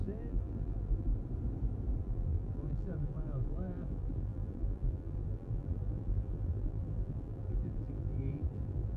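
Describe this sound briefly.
Steady low rumble of tyre and road noise inside the cabin of a Tesla Model S 85D driving at about 35 mph, with no engine note from the electric drivetrain.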